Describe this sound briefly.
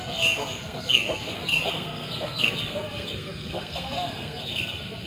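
Chickens calling and clucking.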